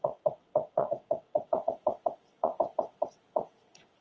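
Dry-erase marker writing on a whiteboard: a quick, uneven run of short taps and squeaks, about five a second, that stops shortly before the end.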